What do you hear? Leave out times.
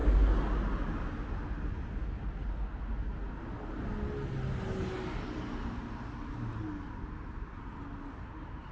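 City street traffic: cars passing one after another, their tyre and engine noise swelling and fading.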